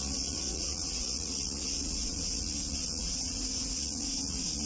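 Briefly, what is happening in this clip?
Chorus of cicadas: a steady, high, hissing buzz that pulses slightly, with a low rumble underneath.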